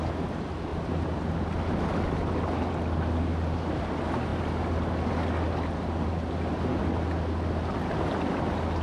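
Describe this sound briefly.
Sea waves washing and wind buffeting the microphone, with a steady low hum underneath.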